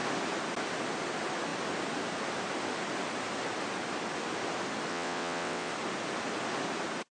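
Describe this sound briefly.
The Aare river rushing through its rock gorge.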